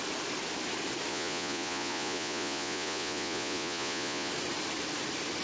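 Waterfall water rushing and splashing down over rock close by, a steady, dense hiss.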